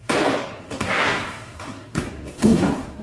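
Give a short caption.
Cardboard box being handled and opened by hand: a series of short scraping rasps and thumps as the packing tape is pulled off and the flaps are opened.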